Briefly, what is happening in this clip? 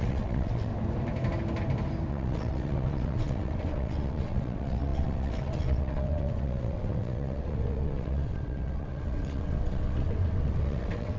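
Scania CN230UB bus's engine and drivetrain heard from inside the passenger saloon, a steady low drone with road noise.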